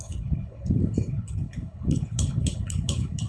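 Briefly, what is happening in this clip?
Chow mein noodles being eaten fast with forks: chewing and mouth sounds with many small sharp clicks, and forks working against the plates.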